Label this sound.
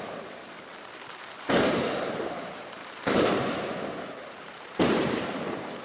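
firework barrage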